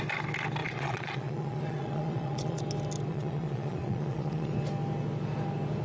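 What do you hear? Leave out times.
A steady low machine hum.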